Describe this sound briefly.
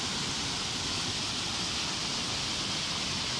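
River water pouring over a weir and churning through white-water rapids: a steady, unbroken rushing with no pauses.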